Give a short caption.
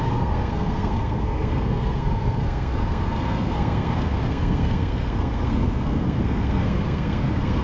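Motor vehicle running on the move: a loud, steady rumble of engine and road noise with faint tones that rise and fall slightly.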